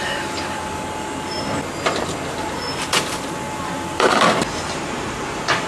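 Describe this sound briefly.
A few clinks and knocks of kitchen utensils and dishes.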